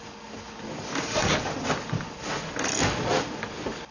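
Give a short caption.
Fabric rustling and soft knocks as a person lifts a cushion and lies down on a fabric couch.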